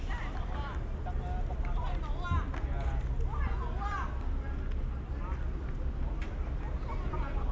Hong Kong, Kennedy Town, 西環 - Binaural recording -- Exiting the Belcher Bay Harbourfront Promenade in Kennedy Town
This is a binaural recording. I am walking along the south-west exit of the "open space" in Kennedy Town. There are many people milling about, sitting around the benches, walking along the promenade. You can also hear briefly the waves crashing against the dock next to the promenade. It's a little chaotic, although on this night it was perhaps less crowded than usual. You can also hear a couple arguing in Cantonese.
25 February 2021, 20:26